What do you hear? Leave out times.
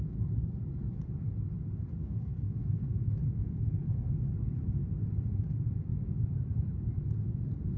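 Steady low rumble inside a jetliner's cabin on final approach: engines and airflow over the extended flaps, with small cabin clicks and rattles now and then.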